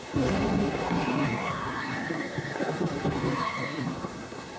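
Heavy rain falling on pavement, with a loud rumble of thunder breaking in suddenly about half a second in and rolling on.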